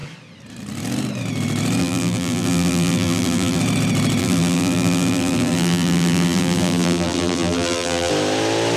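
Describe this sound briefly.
Supercharged pulling-truck engines at high revs hauling a sled. One engine climbs steadily in pitch.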